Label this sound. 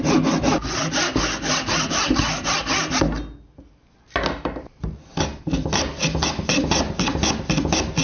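hand tool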